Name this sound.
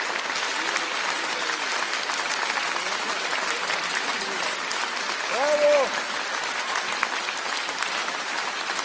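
applause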